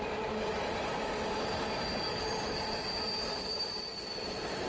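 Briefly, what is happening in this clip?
Empty coal hopper cars of a freight train rolling past, a steady rumble of steel wheels on rail with high wheel squeals that drift slowly in pitch and come and go.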